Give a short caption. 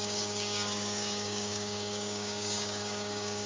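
Spindle moulder running with a Steff 2034 power feeder driving boards past the cutter block: a steady machine hum, with the cutting noise of the cutters taking wood swelling and fading several times as boards go through.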